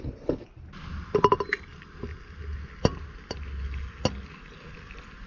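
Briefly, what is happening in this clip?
Scattered light clinks and knocks of handling.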